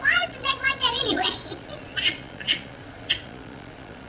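A high-pitched, wordless voice sound lasting about a second near the start, followed by three short, sharp sounds.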